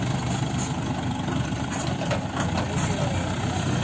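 Heavy diesel engine of a crane idling steadily with a low rumble.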